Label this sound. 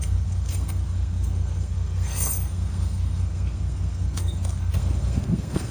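cooking pot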